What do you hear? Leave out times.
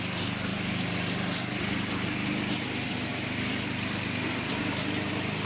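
A Briggs & Stratton 675 series 190cc single-cylinder engine on a walk-behind string trimmer, running loud and steady while its line cuts through tall grass and weeds.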